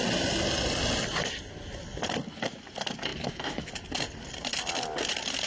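Skateboard wheels rolling on rough concrete, with several sharp clacks of the board on the ground, the loudest about two seconds in.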